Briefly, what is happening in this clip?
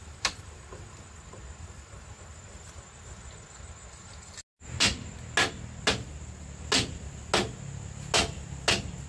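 Crickets trilling steadily, with scattered sharp knocks.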